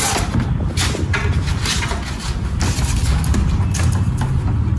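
Handling noise: scattered light knocks and clicks as a small metal-cased converter box is moved on a desk and network cables are handled, over a low steady hum.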